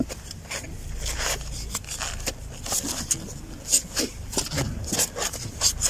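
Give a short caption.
Record sleeves being flipped through and handled by hand: irregular rustles, taps and crinkles, many in quick succession, over a low rumble.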